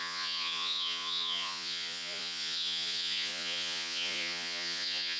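A continuous chorus of small birds chirping and twittering, high-pitched and overlapping.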